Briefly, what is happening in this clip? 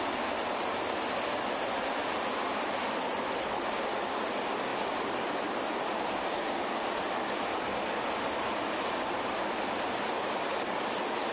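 RS-25 liquid-hydrogen/liquid-oxygen rocket engine, the former Space Shuttle main engine, firing steadily on a static test stand. It makes a continuous, even rushing noise that neither rises nor falls.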